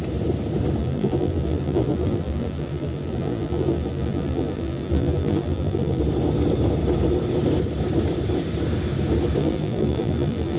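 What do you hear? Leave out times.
A steady low rumble runs throughout.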